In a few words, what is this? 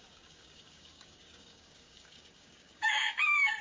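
rooster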